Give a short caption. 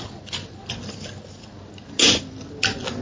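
Close-up eating sounds: quiet chewing broken by several short, sharp, wet mouth smacks.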